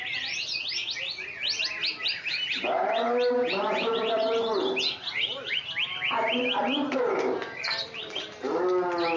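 Green leafbird (cucak ijo) singing a fast, continuous run of high chirps and twittering notes. Three stretches of lower, drawn-out voice-like calls come through underneath, about two and a half, six, and eight and a half seconds in, the first of them the loudest.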